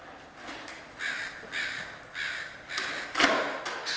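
A bird gives about five short, harsh calls in quick, even succession, like cawing. Near the end comes a loud, sharp clack of a skateboard striking concrete.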